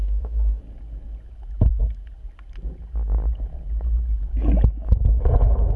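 Muffled underwater noise through a GoPro's waterproof housing: a low rumble of water movement with scattered small clicks. It grows louder about four and a half seconds in as the camera is swept up toward the surface, then cuts off suddenly.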